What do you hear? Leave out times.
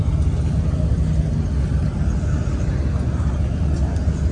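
A vehicle engine running steadily at idle, a low steady rumble.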